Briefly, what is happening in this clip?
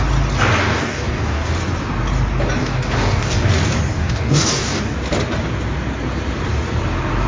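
Steady low rumble of machinery in a working industrial hall.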